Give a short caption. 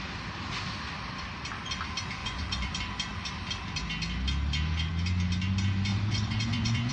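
The fading rumble of a departing freight train.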